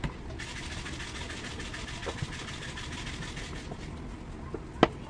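Pressure washer's electric motor and pump running briefly in a test, starting about half a second in and cutting off about three seconds later. A single sharp click follows near the end.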